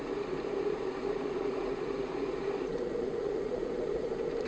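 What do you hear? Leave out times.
A vehicle engine idling with a steady low hum.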